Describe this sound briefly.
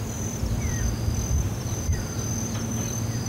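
Insects chirping in a quiet rural field.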